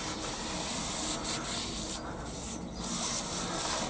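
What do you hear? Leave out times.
A cloth wiping across the steel T-slotted table of a milling machine, a soft rubbing swish in several uneven strokes, clearing away swarf.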